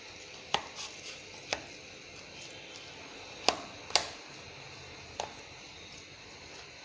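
A hand kneading minced chicken mixture in a plastic bowl: quiet handling with five sharp clicks scattered through.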